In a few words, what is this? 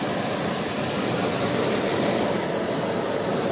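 balloon burner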